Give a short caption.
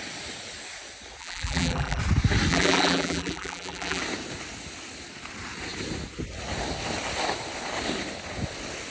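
Wind rushing over the microphone while skiing downhill, mixed with the hiss of skis sliding on snow that swells and fades with the turns.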